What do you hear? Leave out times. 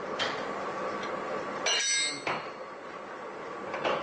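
Steel tool holders clanking as they are swapped on a lathe's quick-change toolpost: several sharp metal knocks.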